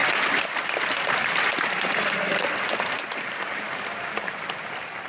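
Stadium crowd applauding, a dense patter of many hands clapping that is loudest at first and dies away over the last two seconds.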